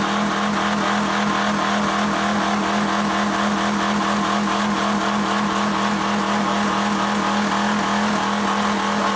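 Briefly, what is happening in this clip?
Honda Accord engine held at a steady high rev, with Mountain Dew and PBR beer in its crankcase in place of oil and its coolant drained, being run until it fails.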